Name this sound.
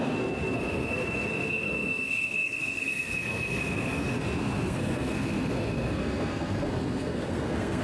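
freight train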